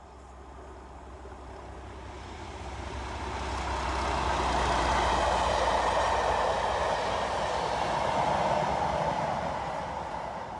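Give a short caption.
Class 37 diesel locomotive 37099 and its test-train coaches passing at speed.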